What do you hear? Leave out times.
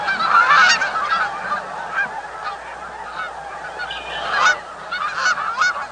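Whistling (tundra) swans calling, a run of bending, whooping calls.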